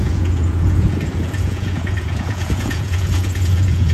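Rice combine harvester running steadily as it cuts and threshes rice: a continuous low engine hum with irregular ticking and clatter above it.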